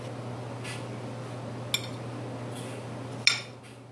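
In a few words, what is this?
glass bowl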